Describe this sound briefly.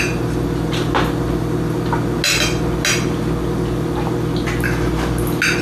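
Metal spoon clinking and scraping against a glass plate while food is scooped up: about nine sharp clinks, irregularly spaced, over a steady low hum.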